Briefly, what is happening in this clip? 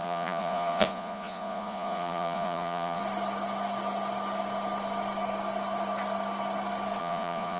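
A steady electric hum from a running kitchen appliance, with several constant tones.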